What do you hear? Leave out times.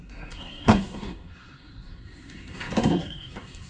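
Handling noise from the parts of a shotshell reloading press's auto-feed primer system.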